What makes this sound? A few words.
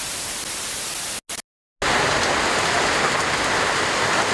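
static noise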